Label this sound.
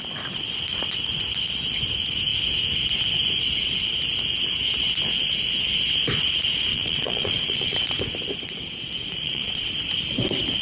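campfire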